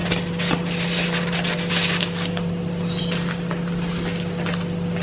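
Paper pages and card tags of a handmade junk journal rustling and sliding as they are handled and turned, with a few light taps, over a steady low hum.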